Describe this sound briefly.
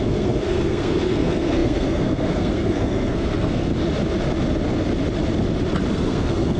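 Motorcycle on the move at a steady pace: engine running under rushing wind noise, the engine note drifting slightly up and down.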